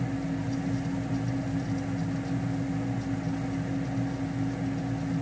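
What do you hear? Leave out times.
A steady mechanical hum at an even level, holding a constant low tone.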